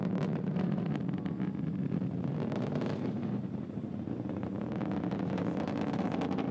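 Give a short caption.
Distant Falcon 9 rocket in ascent, its nine Merlin engines heard as a deep rumble with dense crackling.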